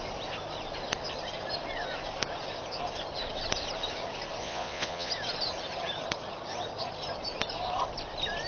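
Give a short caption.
A chorus of many wild birds calling at once, a dense, continuous chatter of short calls and chirps.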